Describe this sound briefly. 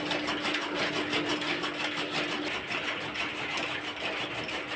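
Powered chaff cutter (fodder chopper) running, its flywheel-driven blades chopping green fodder as it is fed in. It makes a loud, steady machine hum with a fast, even chatter of cuts.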